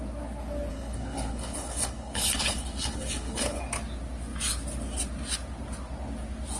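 Origami paper rustling and crackling faintly as it is folded and creased by hand: a scatter of short crisp ticks, the loudest about two seconds in, over a low steady hum.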